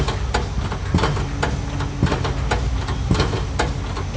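Heavy diesel construction machinery running, a steady low drone, with sharp knocks repeating about twice a second.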